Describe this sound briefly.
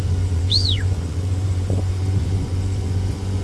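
A vehicle engine running steadily at low revs with a low drone.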